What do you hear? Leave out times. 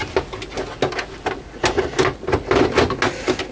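Plastic top cover of a Macintosh LC 630 case clicking and knocking as it is worked loose and slid off the metal chassis.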